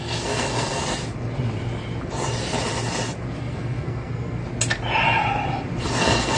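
A man slurping hot ramyeon noodles off chopsticks, three long slurps of about a second each.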